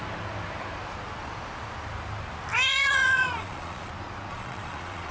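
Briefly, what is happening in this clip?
A cat meowing over and over, six meows each rising and falling in pitch.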